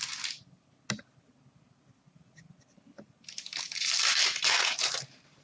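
A hockey card pack's foil wrapper being torn open and crumpled in the hand: a short rustle and a sharp tap in the first second, then about two seconds of crinkling and tearing starting about three and a half seconds in.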